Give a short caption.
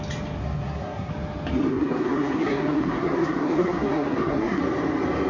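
Gas burner of a restaurant wok range at full flame.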